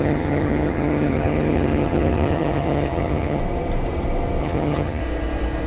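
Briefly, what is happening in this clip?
Propeller airplane's engine and propeller running on the ground, heard inside the cabin.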